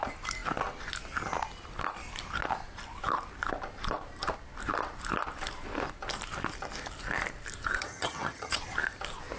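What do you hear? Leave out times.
Close-miked crunching and chewing of pieces bitten off a small unglazed fired-clay pot: a dense, irregular run of sharp cracks and gritty crunches.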